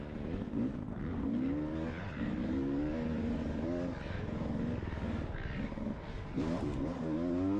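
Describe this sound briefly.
Off-road dirt bike engine on the rider's own bike, revving up and down again and again as the throttle is worked over rough trail and up a dirt climb.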